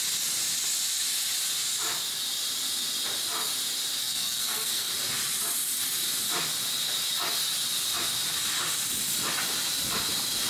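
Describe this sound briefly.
Two 0-6-0 saddle-tank steam locomotives, a Hunslet Austerity and a Hudswell Clarke, working a double-headed train.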